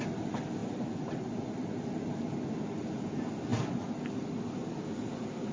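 Large aluminium pot of dal at a rolling boil over an outdoor burner: a steady rumbling roar, broken by a few sharp clicks, the loudest about three and a half seconds in.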